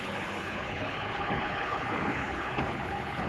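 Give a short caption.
Class 323 electric multiple unit pulling away, its traction motors whining in several pitches that climb in steps as it accelerates.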